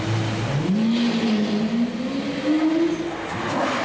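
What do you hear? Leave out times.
Supercar V12 engines: a Lamborghini Aventador revving up.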